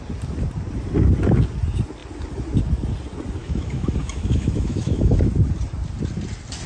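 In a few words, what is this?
wind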